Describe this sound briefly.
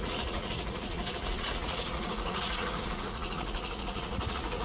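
English-built steam motor coach running along the line.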